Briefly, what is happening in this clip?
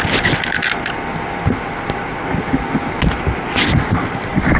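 Oil pastel scraping over paper in intermittent strokes, with a few sharp knocks in between.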